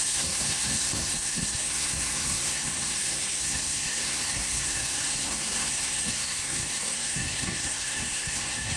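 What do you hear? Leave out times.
CNC wood lathe's cutting tool facing a spinning wooden disc.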